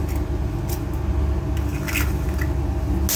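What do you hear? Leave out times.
Raw eggs cracked against the edge of a kitchen knife over a stainless steel bowl: a series of sharp clicks and taps of blade on shell.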